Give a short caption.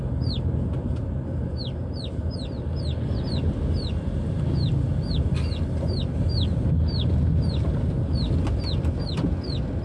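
Chicken peeping over and over inside a moving car.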